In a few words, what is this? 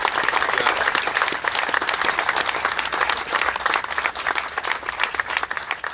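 applause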